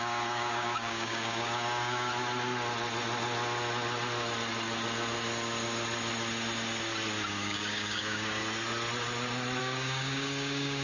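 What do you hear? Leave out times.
Simson Star moped's 50 cc single-cylinder two-stroke engine held steadily at high revs during a burnout.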